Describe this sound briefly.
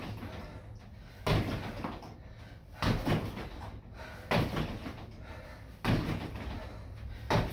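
Kicks landing on a freestanding body-opponent training dummy.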